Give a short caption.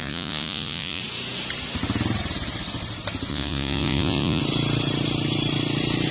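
Goats bleating amid livestock-market crowd noise.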